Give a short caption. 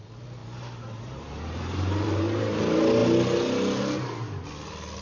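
A car engine accelerating.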